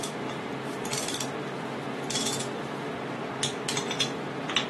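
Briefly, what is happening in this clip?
Torque wrench ratcheting in short runs of sharp clicks as the cylinder head nuts are tightened down, over a faint steady hum.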